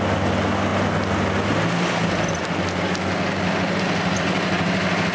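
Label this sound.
tractor engine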